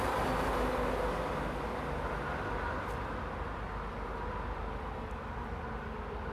太平市民活動中心, Linkou Dist., New Taipei City - Traffic sound
highway, Traffic sound
Zoom H2n MS+XY